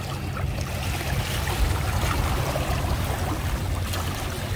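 Small waves lapping and washing over breakwater rocks, with a steady low rumble underneath.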